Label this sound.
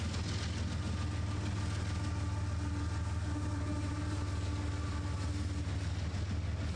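freight train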